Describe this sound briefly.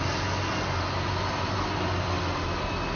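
Dump truck's engine running steadily, a continuous low rumble.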